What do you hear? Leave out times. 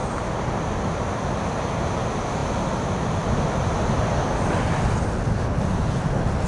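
Wind rumbling on a phone microphone over the steady rush of breaking surf.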